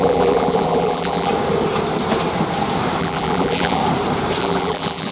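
Small birds chirping in short high sweeps, more often and louder near the end, over the light crackle and scattered pops of a wood fire burning and a faint steady buzz.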